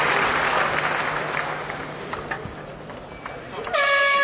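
Crowd applauding, fading over about three seconds. About three and a half seconds in, a sudden loud bell-like ring with a clear pitch sounds for about a second, marking the start of round one.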